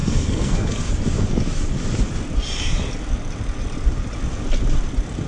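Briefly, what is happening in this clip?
Wind buffeting the microphone of a camera on a moving bicycle: a gusting low rumble.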